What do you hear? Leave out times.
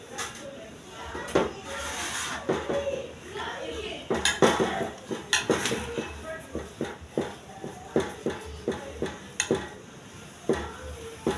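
A metal spoon clinking and scraping against a plate as rice and tomato stew are mixed, in many short, irregular clicks.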